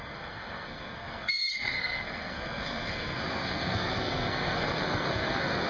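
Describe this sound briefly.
ET2M electric multiple unit running past at speed.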